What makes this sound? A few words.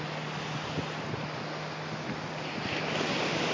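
surf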